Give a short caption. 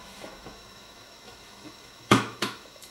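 Clicks of plastic and circuit board as a Garmin nüvi 250 GPS's board is pried up out of its plastic case with a plastic pry tool.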